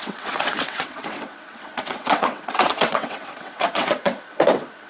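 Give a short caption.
Cardboard trading-card hobby box being torn open and handled: irregular rustling, scraping and sharp clicks of cardboard and wrapping, with a few louder snaps.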